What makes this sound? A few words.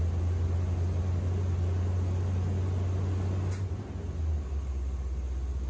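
car engine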